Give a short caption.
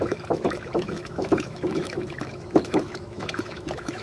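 Water pouring from a plastic gallon jug into a partly filled collapsible fabric tub, splashing without a break.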